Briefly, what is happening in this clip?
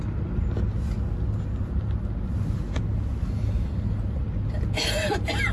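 Steady low rumble of a vehicle engine and road noise in a traffic jam.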